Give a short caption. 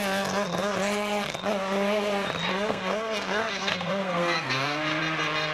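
Kit-Car and S1600 rally cars' high-revving four-cylinder engines driven hard, revs climbing and dropping sharply with gear changes and lifts, over several passes one after another.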